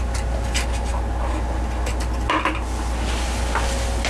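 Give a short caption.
Light handling clicks and rubbing of hands and small parts at an electric water heater's drain valve and lower element port.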